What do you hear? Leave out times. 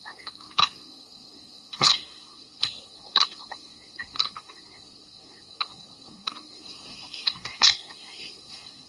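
Irregular clicks and knocks of small objects being handled and set down, with short silences between them.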